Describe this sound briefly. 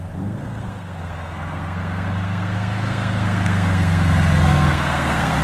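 Bug-eye Subaru WRX's turbocharged flat-four engine running as the car drives toward the listener. The engine note grows steadily louder as it approaches.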